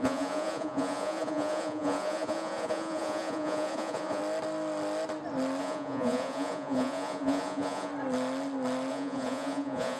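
BMW E30 saloon's engine held at high revs in a burnout, its rear tyres spinning on dirt; the pitch stays high and dips slightly and recovers several times in the second half.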